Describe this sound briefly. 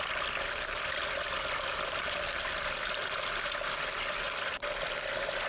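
Steady rain, heard as a continuous even hiss through a trail camera's small microphone.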